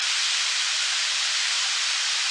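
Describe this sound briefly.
Park fountain's central jet spraying and falling back into its basin: a steady, even splashing hiss of water.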